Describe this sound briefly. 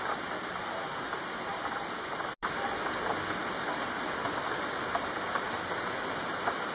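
Steady rainfall.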